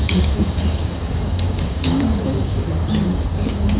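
Outdoor background of distant, indistinct people's voices over a low rumble, with two sharp clicks, one near the start and one about halfway, and a few faint high chirps.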